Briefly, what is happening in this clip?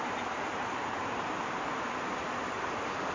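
Steady, even cabin noise of an airliner in flight: the constant rush of engines and airflow.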